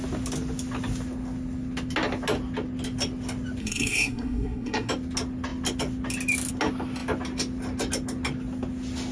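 Irregular clicks and ticks of a wrench turning an Atomic 4 engine's crankshaft by hand at the output coupling, with a few louder knocks and a brief squeak near the middle, over a steady low hum. The engine is being rolled over in gear to bring number one cylinder to top dead centre.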